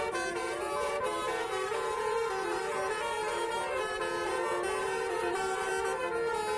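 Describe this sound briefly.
A bus's basuri telolet horn, several horn trumpets sounding together in a fast tune of stepped notes, loud and without a break.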